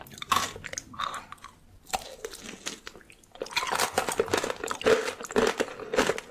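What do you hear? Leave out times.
Close-miked biting and chewing of an apricot tanghulu: the hard sugar-candy shell cracking and crunching over the soft apricot in dense, crackling bites.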